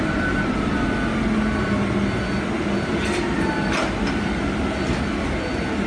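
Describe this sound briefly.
Cabin of a 2019 Proterra Catalyst BE35 battery-electric bus under way.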